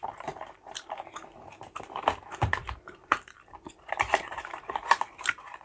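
Chewing gum being chewed close to the microphone: irregular wet smacks and clicks.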